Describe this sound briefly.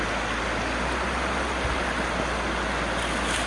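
A small mountain stream running over rock slabs: a steady, even rush of water.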